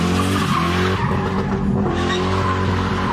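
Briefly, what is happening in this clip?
BMW E30 ('box' BMW) doing donuts.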